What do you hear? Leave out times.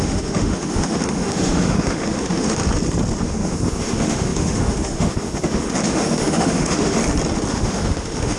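Luge cart's wheels rolling fast over an asphalt track, a steady loud noise, with wind buffeting the microphone.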